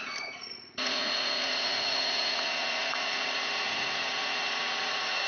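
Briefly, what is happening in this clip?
Pygmy slow loris hiccuping.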